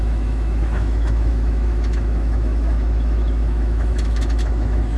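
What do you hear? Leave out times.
Tata Hitachi 120 excavator's diesel engine and hydraulics running under digging load, heard from inside the cab with a heavy low rumble. Scattered knocks and scrapes come through as the bucket cuts into earth and stones.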